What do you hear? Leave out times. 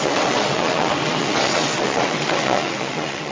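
JR West 281 series electric train pulling away and accelerating past.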